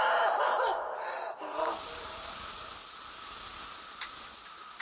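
A man screams loudly for about a second and a half. Then, about one and a half seconds in, a steady hiss of bug spray starts from a sprayer hose aimed at a mattress.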